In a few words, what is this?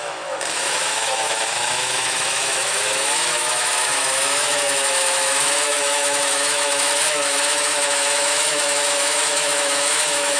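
motorcycle engine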